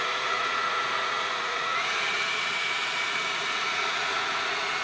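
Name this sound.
leaf blower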